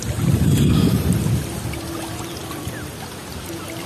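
Small waves lapping against a muddy bank, louder with a low rumble for the first second and a half, then a faint steady wash.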